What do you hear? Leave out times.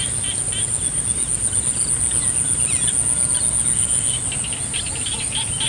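Insects chirping: a steady high-pitched trill runs throughout.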